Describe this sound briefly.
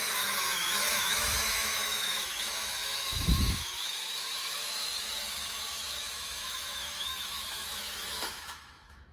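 E99 K3 Pro mini quadcopter's motors and propellers whining, several high tones wavering in pitch as the drone flies, with a few low thumps.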